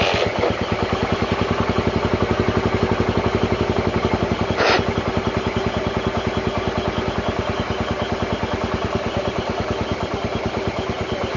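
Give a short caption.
Suzuki Raider 150's single-cylinder four-stroke engine running at low revs with a steady, even pulse.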